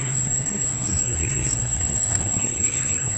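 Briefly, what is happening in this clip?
Steady, high-pitched insect drone, one unbroken tone, over a low steady rumble, with a few faint short chirps.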